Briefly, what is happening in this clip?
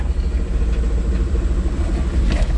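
A vehicle's engine and cabin rumbling as it drives a rough off-road track, with scattered knocks and jolts.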